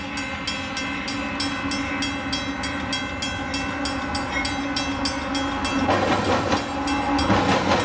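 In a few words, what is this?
freight train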